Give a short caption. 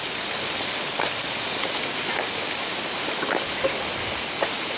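Footsteps climbing stone steps.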